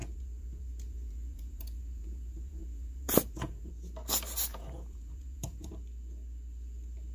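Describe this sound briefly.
Desoldering tool working on the solder joints of a chip's pins on an amplifier circuit board.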